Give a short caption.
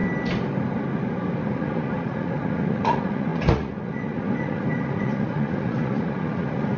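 Steady mechanical noise of a running kitchen appliance.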